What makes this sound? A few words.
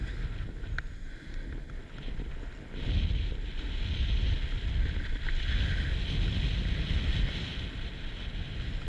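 wind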